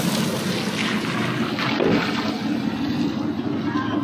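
Steady low outdoor rumble with one loud, sudden thump about two seconds in.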